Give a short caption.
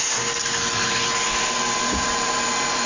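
A Lego model steam engine running under motor drive: a steady motor whir with its plastic flywheel, connecting rod and Brown valve gear turning.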